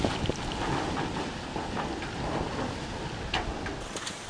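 Hurricane wind and driving rain near the eyewall: a steady dense rush with a low rumble of gusts and scattered sharp taps.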